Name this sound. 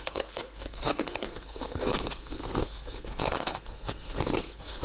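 ice eating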